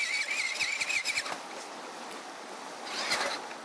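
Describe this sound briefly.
Electric drive motor and geartrain of a Radio Shack Off Roader RC crawler converted to hobby-grade parts, whining under load as it crawls up a boulder.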